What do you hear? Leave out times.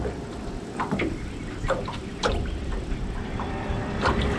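Scattered knocks and clunks of gear handled in a small aluminium boat, over water sloshing against the hull.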